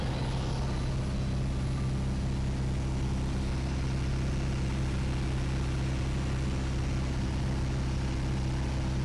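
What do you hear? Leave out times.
Light aircraft's engine and propeller running steadily in flight, heard from inside the cockpit as a loud, even low hum with a hiss of engine and airflow noise over it.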